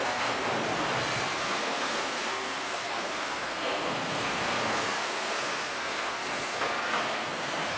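Water rushing and splashing in an indoor rowing tank as a row of rowers pull their oar blades through it, a loud, steady wash.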